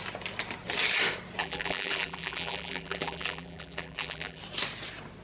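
Paper rustling and crinkling as a paper envelope is opened and a greeting card is drawn out, in irregular bursts that are loudest around the middle.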